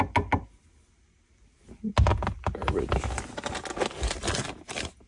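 A few quick clicks, then after a short pause a sharp knock followed by irregular light clicking, rattling and rustling: hands handling shifter parts inside the car.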